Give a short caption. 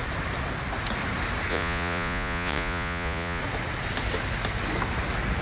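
Steady heavy rain with scattered sharp taps of drops landing close by, and at times the low drone of vehicles driving on the wet road.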